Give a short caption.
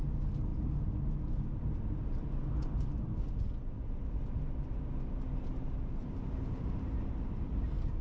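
A car driving steadily at road speed, heard from inside the cabin: an even, low rumble of tyres on asphalt and engine hum with no sharp events.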